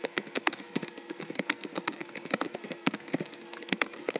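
Typing on a computer keyboard: a quick, irregular run of keystroke clicks, several a second, with a steady low hum underneath.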